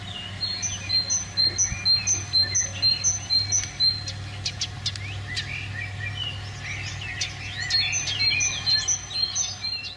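Several birds singing and chirping, one repeating a short high chirp about twice a second near the start and again near the end, over a faint low hum.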